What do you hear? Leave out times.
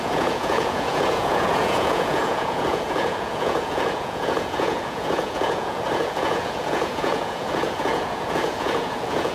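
Diesel-hauled express train passing at speed close by: the locomotive rushes past.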